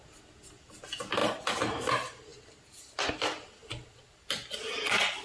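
Scattered faint clicks and scrapes of a small screwdriver and fingers working an M.2 NVMe SSD free and lifting it out of its slot in a laptop's plastic chassis, in a few short clusters through otherwise near-quiet room tone.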